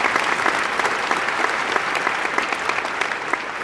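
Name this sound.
crowd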